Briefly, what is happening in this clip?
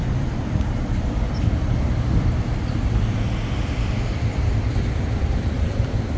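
Street traffic: a steady low rumble of car engines on the road.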